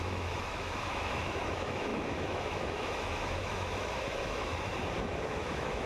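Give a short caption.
Loud, steady rush of freefall wind buffeting a helmet-mounted camera's microphone during a skydive.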